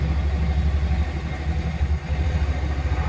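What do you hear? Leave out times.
Woodstar SD16 scroll saw running steadily, its blade cutting through a wooden board.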